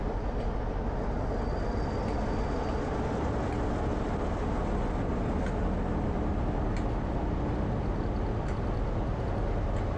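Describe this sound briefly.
Class 47 diesel-electric locomotives' Sulzer engines running close by, a loud, steady drone with its weight deep down.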